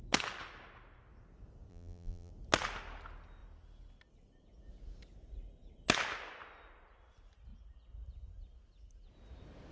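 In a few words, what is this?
rifle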